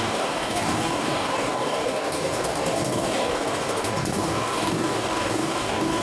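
Royal Enfield single-cylinder motorcycle running steadily through a genuine Royal Enfield accessory silencer, black with a chrome end cap. The exhaust note is a steady low beat with some bass, only a little louder than stock because the silencer has baffles inside and is not free-flow.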